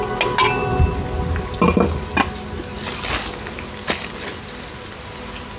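Metal hot-sandwich maker knocking and clanking on a wooden table as it is set down and opened, the loudest clank about one and a half seconds in. Then a plastic bread bag rustles twice as a slice of bread is taken out and laid in, over steady rain.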